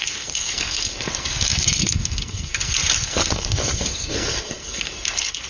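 Footsteps crunching and crackling through a thick layer of dry fallen leaves, in irregular steps.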